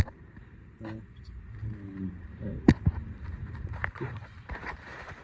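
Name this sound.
click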